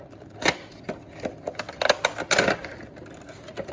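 A cardboard Funko Pop box being opened and its clear plastic insert pulled out: a sharp click about two-thirds of a second in, then a burst of crinkling, clicking plastic and cardboard around the middle, with smaller handling clicks around it.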